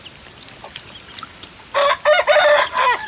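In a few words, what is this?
rooster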